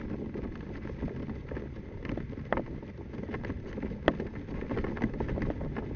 Gėlių g., Ringaudai, Lithuania - A small plastic flag-pole
Dual contact microphone recording of a small flag-pole near an entrance to a gas station store. The wind is turning the flag sideways, rotating a plastic pole in it's socket. Recorded using ZOOM H5.
20 April, 10:00